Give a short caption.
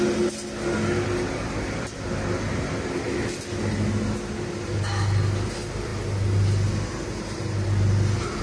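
V-S45 cable granulator machine running.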